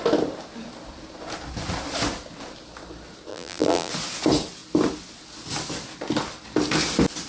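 Bubble wrap and plastic packs rustling and crinkling in short, irregular bursts as they are handled into a styrofoam box.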